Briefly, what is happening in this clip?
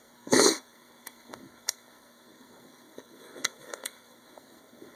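Small metallic clicks and scrapes of a pistol's loose, non-captured recoil spring and guide rod being handled and fitted back into a steel slide during reassembly.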